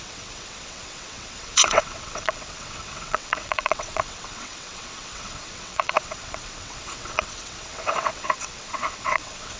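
Scattered sharp underwater clicks and knocks: a loud single click about one and a half seconds in, a quick cluster of taps around four seconds, a pair and a single click in the middle, and another cluster of softer taps near the end.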